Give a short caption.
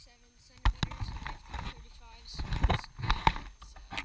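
Bursts of knocking and rustling from handling gear and a caught fish in a small boat.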